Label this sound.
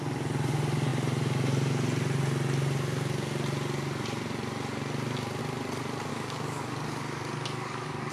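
vehicle engine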